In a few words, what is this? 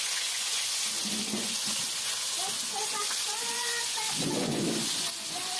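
frying onions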